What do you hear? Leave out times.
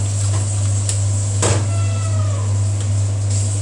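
Steady low hum throughout.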